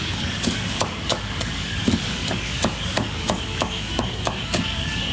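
Garlic being minced with a knife on a cutting board: quick, somewhat irregular chops at about three a second.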